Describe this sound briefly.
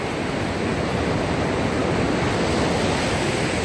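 Mediterranean Sea waves breaking and washing ashore.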